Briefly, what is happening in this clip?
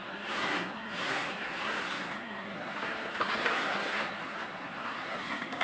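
Small six-wheeled remote-controlled prototype's electric drive motors whirring in short, irregular spurts as it drives over carpet.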